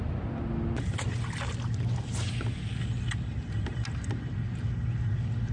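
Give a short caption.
Steady low motor hum.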